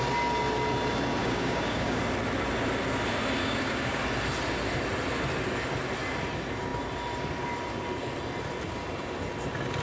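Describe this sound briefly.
VIA Rail EMD F40PH-2 diesel locomotive approaching and passing.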